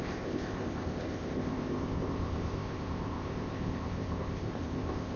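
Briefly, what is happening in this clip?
Freight train cars rolling past at steady speed: a continuous rumble of steel wheels on the rails, with clicking over the rail joints.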